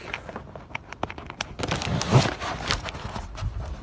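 Clear plastic air-cushion packaging crinkling and rustling as a laptop is pulled out of it by hand, with scattered small clicks and a louder rustle a little past halfway.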